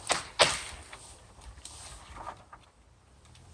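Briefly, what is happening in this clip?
A dead tree being pulled over: sharp cracks of wood splitting.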